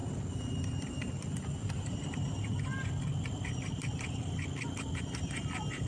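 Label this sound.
socket wrench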